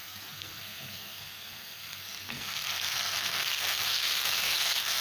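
Chopped onions frying in hot oil in a kadai, a light steady sizzle; about two and a half seconds in, chopped tomatoes go into the pan and the sizzle grows much louder.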